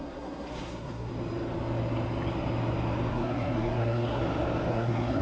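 Custom water-cooled gaming PC running: a steady hum of cooling fans and the coolant pump, with a low droning tone, growing louder about one and a half seconds in.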